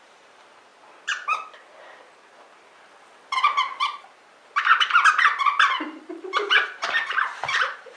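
The squeaker inside a plush fox dog toy squeaking as a basset hound chews and presses it: a couple of short squeaks about a second in, more near halfway, then a fast run of squeaks through the second half.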